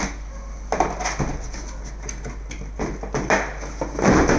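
Cardboard packaging being handled by hand: the flaps and white card inserts of a CPU cooler's box rustle and scrape, with scattered light knocks and a louder thump about four seconds in.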